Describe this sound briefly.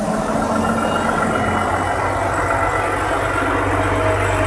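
Volvo FM440 truck's 13-litre straight-six diesel engine running as the rig moves slowly past close by.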